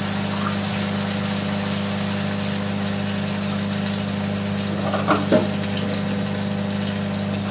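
Water poured into a hot wok of frying onion, tomato and pepper, over a steady low hum. A couple of short knocks come about five seconds in.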